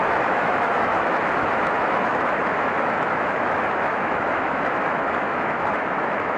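A large audience applauding, a loud and steady wash of clapping.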